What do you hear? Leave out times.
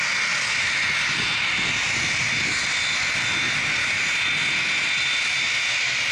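Turbofan engines of a twin-engine business jet taxiing.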